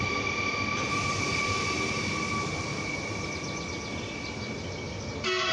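Stadler FLIRT electric multiple units at the platform, their electrics giving a steady high whine over a low rumble. About five seconds in comes one short, loud pitched blast.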